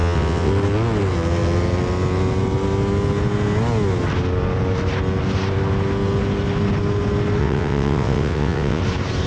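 Motorcycle engine pulling hard at full throttle, its pitch climbing slowly in each gear and dipping briefly at upshifts about a second in, about four seconds in, and near the end, over a heavy rush of wind on the microphone.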